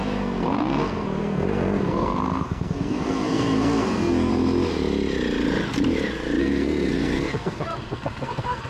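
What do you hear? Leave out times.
Snow bike engine running and revving as the bike rides through deep snow, its pitch rising and falling with the throttle.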